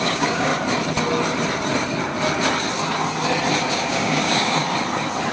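Handheld butane blowtorch running with a steady rushing noise as its flame melts shredded cheese on grilled lobster.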